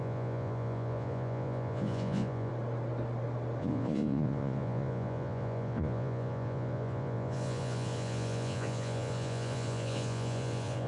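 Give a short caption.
Steady low mechanical hum of room background noise.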